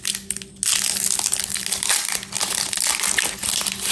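Foil wrapper of a Panini Revolution basketball card pack crinkling as hands handle it, a dense run of crackles starting about a second in.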